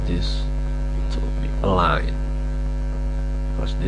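Steady electrical mains hum, a constant low buzz with overtones, running through the whole recording.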